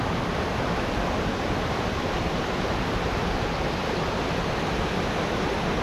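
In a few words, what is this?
waterfall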